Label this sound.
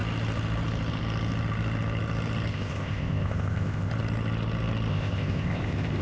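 boat engine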